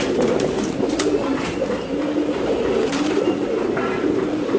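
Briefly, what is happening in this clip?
Domestic pigeons cooing continuously, several birds overlapping, with a few faint higher chirps and two or three sharp clicks.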